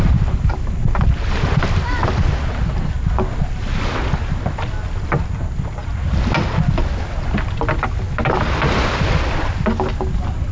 Sound effects > Human sounds and actions
250821 071947 PH Fisherman folding fishnet in bangka
Fisherman folding fishnet in a Bangka. I made this recording in the morning, in Tacligan (near San Teodoro, Oriental Mindoro, Philippines), while a fisherman was folding a fishnet in his Bangka (small wooden outrigger canoe), in order to be ready to go fishing. In the background, sea waves, cicadas, some birds, and sounds from the surroundings. Recorded in August 2025 with a Zoom H5studio (built-in XY microphones). Fade in/out applied in Audacity.
Philippines, sea, beach, voices, men, cicadas, people, fisherman, boat, fish, atmosphere, children, fisher, fishing, fishnet, morning, soundscape, waves, birds, fishermen, Tacligan, village, Bangka, field-recording, ambience